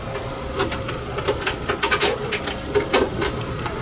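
A run of faint, irregular small clicks and light taps, about a dozen over two and a half seconds: the handling noise of plugging a USB thumb drive into a computer.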